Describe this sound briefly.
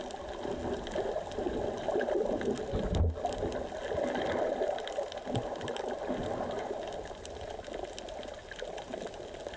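Muffled underwater water noise picked up through an action camera's waterproof housing, rising and falling unevenly, with a few dull knocks.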